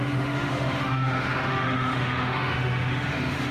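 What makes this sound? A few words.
propeller airplane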